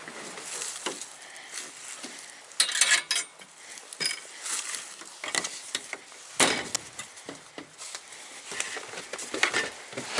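Clattering and knocking of camp gear being packed up: a folding plastic table handled and loaded into the cargo area of a Toyota 4Runner. There is a sharp knock about two-thirds of the way through and a run of quick rattles near the end.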